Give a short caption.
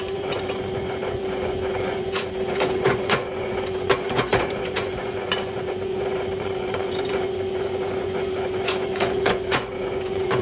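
Mechanical forging press hot-heading carriage bolts.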